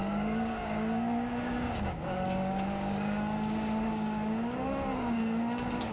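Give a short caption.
Toyota Corolla R3 rally car's engine heard from inside the cabin, held high at speed with revs repeatedly dropping and climbing again as the driver lifts and shifts. Steady tyre and road noise from the loose dirt surface runs underneath.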